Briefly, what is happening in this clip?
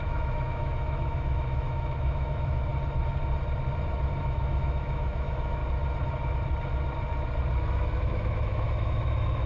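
Cessna 182's six-cylinder piston engine and propeller running at taxi power, heard from inside the cabin.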